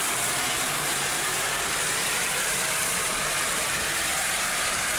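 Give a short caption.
Railway locomotive at close range, a loud, steady hiss-and-rumble with no clear beat.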